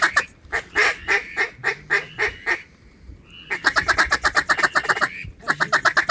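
Mallard duck call blown in fast runs of short quacking notes, about ten a second, with a slower string of louder single quacks after about a second and a short pause around the middle: a hunter's feed chuckle and quacks meant to draw in mallards.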